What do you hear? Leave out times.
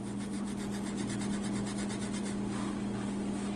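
Super fine steel wool scrubbed back and forth over the painted M1A rifle stock, rasping in quick regular strokes as it takes off loose paint, over a steady low hum.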